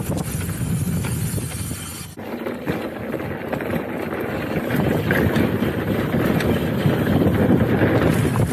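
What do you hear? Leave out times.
Wind rushing over the camera microphone on a fast mountain-bike descent, with the tyres and the Trek Roscoe 8 hardtail rattling over rough trail.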